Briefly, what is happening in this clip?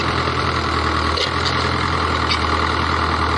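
New Holland 80-66S tractor's diesel engine running steadily under load as it pulls a disc plough through the soil.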